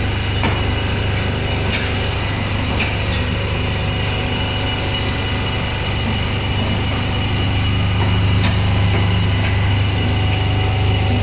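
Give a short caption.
A Richpeace computerized quilting machine running, its sewing head stitching across stretched fabric: a steady mechanical low hum with a thin high whine over it.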